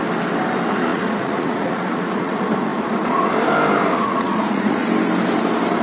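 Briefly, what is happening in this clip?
Street traffic.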